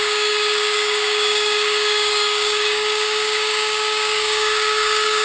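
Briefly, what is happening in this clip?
Electric router mounted in a bench-top router table running with a steady high whine, cutting a channel along a thin strip of wood fed against the fence.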